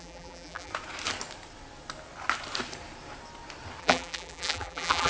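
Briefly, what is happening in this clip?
Packing tape on a small cardboard box being cut and the cardboard flaps pulled open.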